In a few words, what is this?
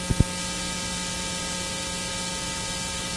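tape hum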